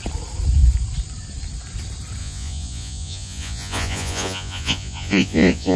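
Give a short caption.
Welsh Terrier puppies, six weeks old, making a series of short grunts and little growls.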